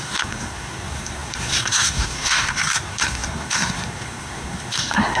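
Small plastic bags of square diamond-painting drills being picked up and sorted by hand: a scatter of soft crinkles and clicks.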